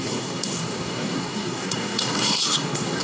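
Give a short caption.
Knitting needles, faint and scattered: light clicks and scrapes as stitches are knitted.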